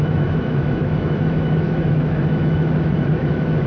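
Steady cabin noise inside a jet airliner taxiing, with the engines at low power: an even rumble carrying a strong low hum and faint steady high tones.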